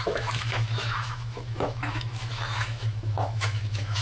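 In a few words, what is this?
handling noise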